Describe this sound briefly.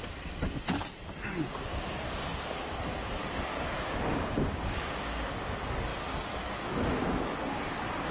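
Steady rumble and clatter of a scrap metal yard.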